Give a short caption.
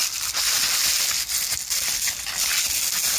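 Plastic bubble wrap being handled and pulled open by hand, crinkling. A few scattered crinkles and clicks come first.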